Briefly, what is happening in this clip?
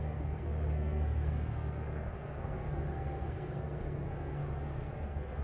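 Lawn mower engine running steadily with a low drone.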